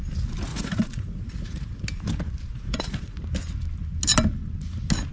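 Metal tools, a machete-like blade among them, knocking and clinking against burning logs and the steel fire ring as the campfire logs are pushed around: a dozen or so sharp, irregular knocks, the loudest about four seconds in and just before the end.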